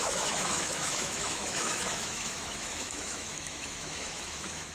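A heavy stream of thick white liquid poured from a large metal pot into a plastic basin, gushing and splashing into the liquid already there. It is loudest for the first couple of seconds, then eases off as the flow thins.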